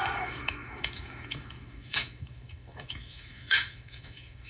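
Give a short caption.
Brief rustle of handling.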